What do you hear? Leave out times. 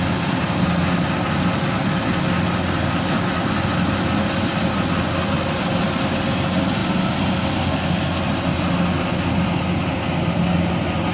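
Kubota combine harvester's diesel engine running steadily.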